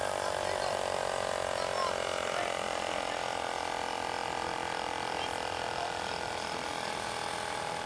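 Air compressor of a minibike's air-ride suspension running with a steady mechanical whir, pumping up the air bags.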